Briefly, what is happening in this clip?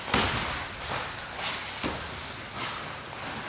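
Jiu-jitsu grapplers in gis scuffling on a mat: rustling and shuffling with irregular thuds and slaps of bodies and hands hitting the mat.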